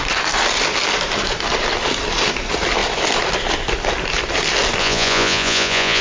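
Packing paper being pulled out by hand, crumpling and crinkling in a continuous irregular crackle.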